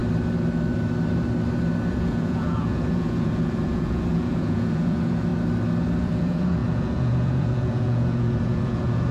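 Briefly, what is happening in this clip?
Deck crane machinery running loudly and steadily onboard ship during a slewing-bearing rocking test: a hum of several steady low tones over a whirring noise.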